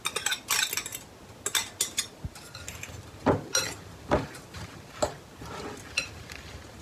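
A metal spoon clinking and scraping against a glass mixing bowl while stirring beaten egg into chopped cauliflower and cilantro. There is a short flurry of scraping about half a second in, then irregular single clinks.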